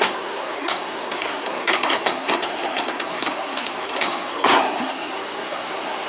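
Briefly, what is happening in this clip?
Scattered clicks and clanks of a furnace's sheet-metal lower access door being handled and lifted off.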